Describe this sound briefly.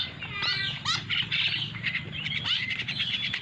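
Several wild birds calling: quick, sharp chirps and squawks one after another.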